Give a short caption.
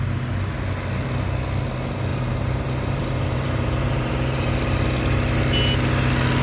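Fiat 540 DT and Hürlimann 361 tractors' diesel engines running as they drive past one after the other, with a steady engine note throughout.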